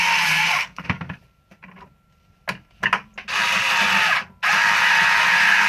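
Cordless electric screwdriver running in bursts as it drives screws home, holding the shower's motor in place. It stops just under a second in, a few clicks follow, and it runs again from about three and a half seconds in.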